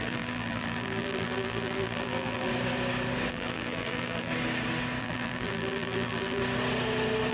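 Small gasoline engine running steadily at a constant speed, with a second higher tone wavering faintly on top.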